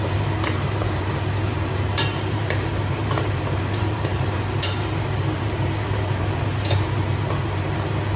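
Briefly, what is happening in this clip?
Diced onion sizzling in oil in a stainless-steel pressure cooker as a wooden spoon stirs it, with a few light clicks of the spoon against the pot. A steady low hum runs underneath.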